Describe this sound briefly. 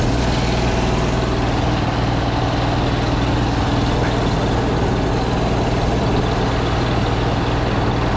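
Van-mounted high-pressure sewer jetter running steadily, its engine-driven pump feeding the jetting hose that is stirring up and carrying away sand in the drain line.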